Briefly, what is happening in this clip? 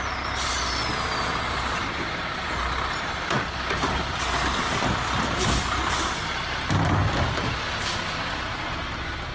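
Peterbilt side-loader garbage truck running its engine and hydraulics as its Autoreach automated arm lifts a cart, dumps it and sets it back down.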